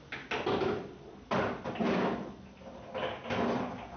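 Pool balls knocking and clacking against each other and the wooden sinuca table: a string of sharp knocks, the loudest about half a second and one and a half seconds in.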